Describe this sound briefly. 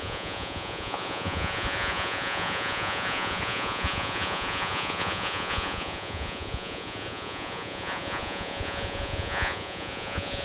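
Vacuum cleaner running, its hose nozzle sucking up carpet debris and a dirty filter pad with a steady rush of air and scattered ticks.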